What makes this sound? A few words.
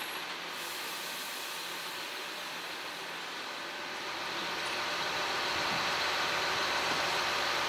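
bus engine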